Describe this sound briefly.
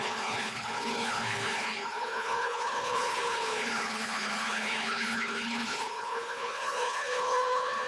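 Makita electric hand planer running as it shaves the jigsaw-cut edge of a board, its motor whine dipping slightly in pitch under load.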